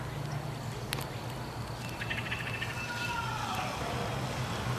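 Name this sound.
frying bacon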